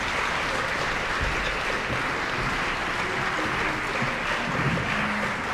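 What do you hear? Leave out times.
Audience applauding.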